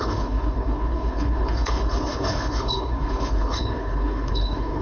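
Test probes handled on a workbench: one sharp click about two seconds in and a few faint ticks later, over a low steady hum and a faint steady whine.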